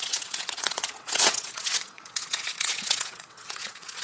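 Clear plastic shrink-wrap crinkling as it is peeled and worked off a CD jewel case. It comes as a run of quick crackles, loudest about one and a half seconds in and thinning out near the end.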